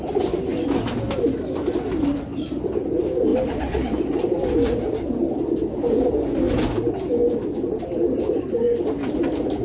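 Domestic pigeons cooing in a loft: many overlapping coos at once, going on steadily without a break.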